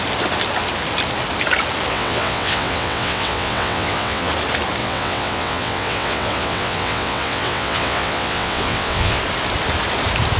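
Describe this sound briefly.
Steady outdoor hiss like light rain.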